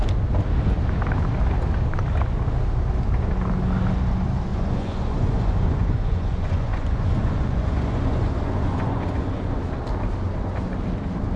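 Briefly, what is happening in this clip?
Road noise of a moving bicycle ride: wind rumbling on the bike-mounted camera's microphone.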